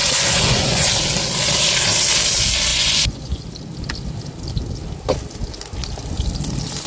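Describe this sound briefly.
Eggplant slices frying in oil in a metal pan over a wood fire.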